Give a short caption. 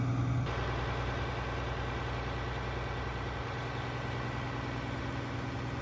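Detroit Diesel Series 60 engine of a 2001 American LaFrance Eagle tower ladder truck running steadily at idle while the truck's aerial is operated.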